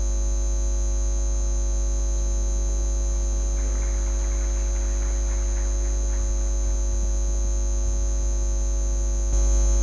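Steady electrical mains hum from the sound system. A faint, hazy noise comes in briefly midway. The hum jumps louder just before the end.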